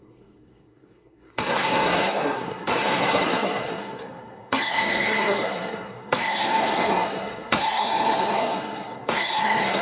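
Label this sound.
pistol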